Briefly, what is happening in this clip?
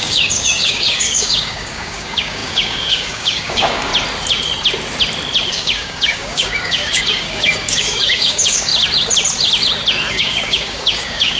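Birds chirping and calling.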